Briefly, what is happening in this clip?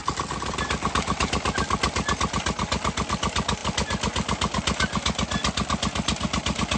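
Single-cylinder Petter-type diesel stationary engine catching after hand-cranking and running with a fast, even thudding beat as it drives a belt-driven sugarcane crusher.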